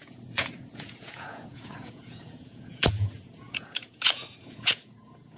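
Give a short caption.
Sharp metal clicks and clacks of an M16A2 rifle being handled, its action and parts worked by hand: a few dozen irregular clicks, some single, some in quick pairs.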